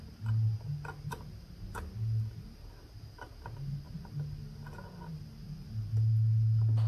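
Small Torx screwdriver turning screws back into a DRO glass-scale reader head, with light, irregular metallic ticks and clicks. Under it is a low hum in held notes that change pitch, the longest and loudest near the end.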